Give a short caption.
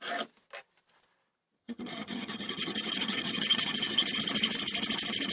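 Hacksaw sawing through a steel angle-bar blank clamped in a bench vise.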